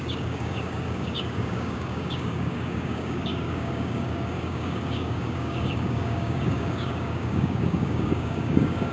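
Wind buffeting the microphone, a steady low rumble with stronger gusts near the end. Short high chirps come through it roughly once a second.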